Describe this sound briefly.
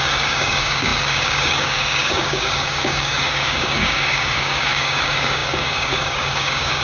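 Ground meat and diced vegetables sizzling in a frying pan as they are stirred with chopsticks and a metal spatula, with a few sharp clicks of the utensils against the pan. A steady low hum sits underneath.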